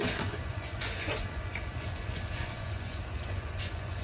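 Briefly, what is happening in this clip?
Cooking at a simmering pot of soup on the stove: scattered sharp clicks and taps over a steady low hum, while seasoning is poured into the pot.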